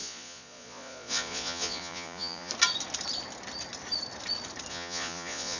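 Water spraying from a rain-rack test rig onto a house wall and window, a steady hissing patter with scattered splashes that sets in about a second in. A few short high chirps, like a small bird's, come through in the middle.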